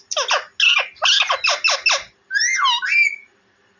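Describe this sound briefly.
Rose-ringed (Indian ringneck) parakeet calling: a quick run of short, harsh squawks.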